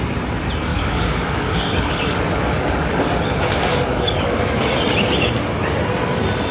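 Steady outdoor background hum with a few scattered bird chirps and occasional light clicks.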